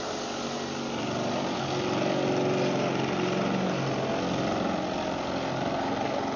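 Large radio-controlled seaplane's 120cc gasoline engine and propeller running as the model skims low over the water and touches down on its floats, loudest about two and a half seconds in as it passes closest.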